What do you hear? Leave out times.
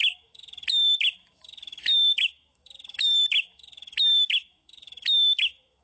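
Ashy tailorbird (prenjak kepala merah) calling.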